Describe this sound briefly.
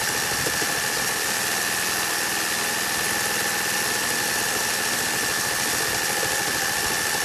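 Makita JR3050T corded reciprocating saw running steadily through a 150 × 200 mm wooden beam with a Bosch S 1542 K blade, fed only by a 5 kg hanging load: an even sawing with a steady high whine.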